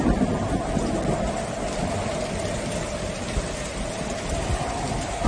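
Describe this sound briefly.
Heavy rain falling steadily.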